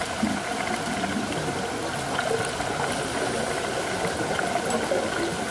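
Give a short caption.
Underwater ambience on a reef.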